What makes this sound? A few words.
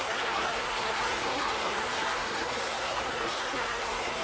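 water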